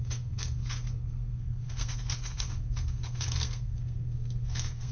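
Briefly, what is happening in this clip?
A 3x3 speedcube being turned fast by hand: clattering runs of quick plastic clicks from the layers snapping round.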